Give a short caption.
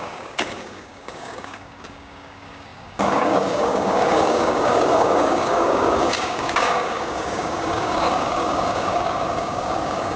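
Skateboard wheels rolling steadily over pavement, with a few sharp clacks.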